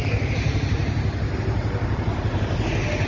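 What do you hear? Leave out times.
Wind buffeting the phone's microphone while riding on the back of a two-wheeler through night traffic, over the steady running of its engine.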